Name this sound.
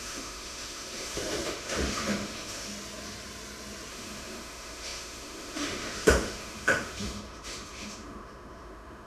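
kitchen sink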